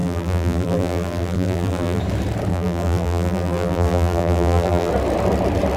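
Cabin noise inside a KTX high-speed train car under way: a steady low rumble and hum of the running gear and track, growing a little louder past the middle.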